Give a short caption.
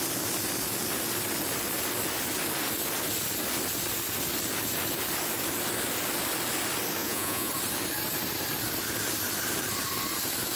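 High-pressure washer lance spraying a jet of water onto a removed cylinder head to clean it.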